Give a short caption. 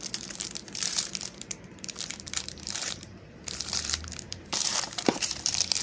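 Clear plastic packaging bags crinkling in a hand as the wrapped items are handled. The rustling comes in irregular bursts.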